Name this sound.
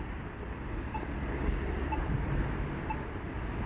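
crossing signal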